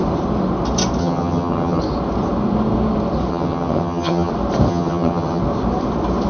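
Steady low rumble inside a passenger railway car arriving at a station and almost at a standstill, with a few sharp clicks and knocks, the loudest about half a second in.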